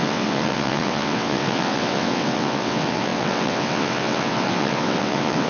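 Ocean surf breaking on a beach, heard as a steady, even rushing hiss with no single wave standing out.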